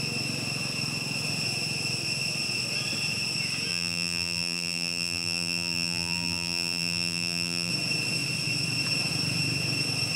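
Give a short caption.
Insects droning steadily outdoors, holding several high-pitched tones without a break, over a low background hum.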